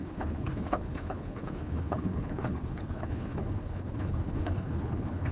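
Low steady rumble of a 2020 Toyota RAV4 XLE driving slowly over a rough desert dirt track, heard from inside the cabin, with scattered clicks and knocks as the tyres go over stones and bumps.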